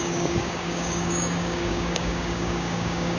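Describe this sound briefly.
Tokyo Metro Ginza Line train pulling into the station and coming to a stop.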